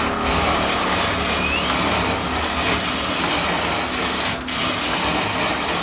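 Hand-cranked metal mill grinding coffee beans: a steady grinding, rasping noise as the crank turns, with two brief breaks.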